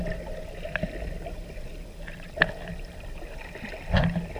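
Muffled underwater water noise picked up by a submerged camera: a steady low rumble with a few sharp clicks, the loudest a click and thump about four seconds in.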